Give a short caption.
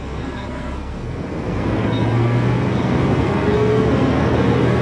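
Mack garbage truck's engine running on the move, heard from inside the cab.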